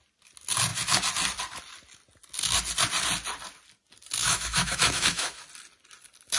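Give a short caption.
Kitchen knife slicing a savoy cabbage finely on a wooden cutting board.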